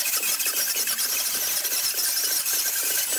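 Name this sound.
die grinder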